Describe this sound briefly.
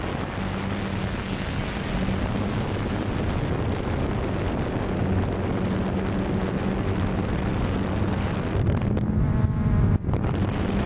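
Onboard sound of a radio-controlled FPV aircraft in flight: a steady motor and propeller hum over wind noise on the microphone.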